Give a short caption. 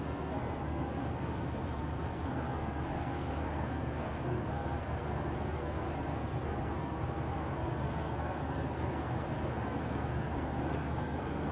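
A boat's diesel engine running steadily, heard from on board: a low, even drone with a faint steady whine above it.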